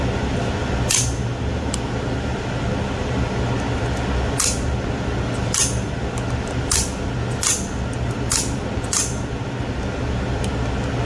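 Microtech Scarab II double-action out-the-front knife being cycled after its overhaul, its spring-driven blade snapping out and back into the handle: seven sharp snaps, irregularly spaced, some in quick pairs.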